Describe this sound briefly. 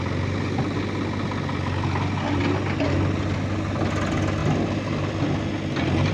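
Swaraj 744 FE tractor's three-cylinder diesel engine running steadily at low revs, with a few sharp clanks now and then.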